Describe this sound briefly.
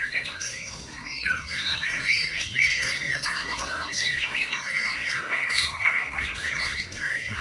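Caged white-rumped shamas (murai batu) singing over one another in a dense, unbroken chorus of quick whistles, trills and chattering phrases.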